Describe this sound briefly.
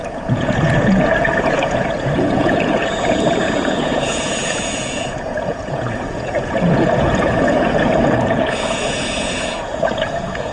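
A scuba diver breathing through a regulator.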